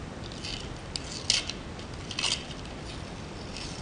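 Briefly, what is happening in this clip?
Brown paper masking being peeled off a laser-cut acrylic part: soft paper rustling with a few sharp crackles.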